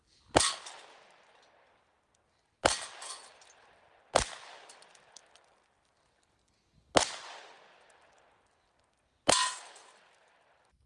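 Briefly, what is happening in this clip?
Pistol-calibre gunshots from a Glock pistol fitted in a CAA Micro Roni carbine kit.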